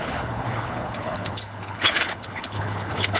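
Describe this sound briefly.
Scattered metal clinks and rattles.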